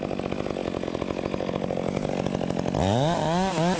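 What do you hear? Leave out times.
Chainsaw running hard and cutting wood, its pitch wavering under load.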